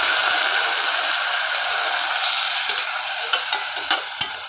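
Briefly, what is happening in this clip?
Hot oil and fried onion-spice masala in a steel pressure cooker sizzling hard as a splash of water hits it, the hiss slowly easing, while a steel slotted ladle stirs.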